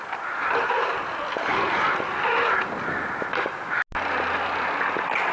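Bicycle riding on a concrete skatepark: tyres rolling and scraping on the concrete, with three sharp clacks of the bike striking the ramp edges and landing. The sound cuts out briefly about four seconds in.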